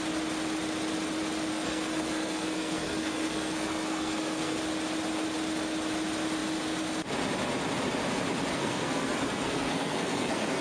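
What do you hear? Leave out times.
Jakob Müller woven-label looms running at full speed: a loud, dense, steady mechanical clatter over a steady hum.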